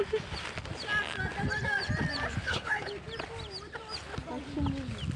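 Chicken clucking, with voices in the background and footsteps on a dirt path.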